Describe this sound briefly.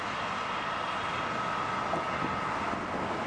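Tugboat's diesel engine running steadily, a low hum under a broad rushing noise, with wind buffeting the microphone.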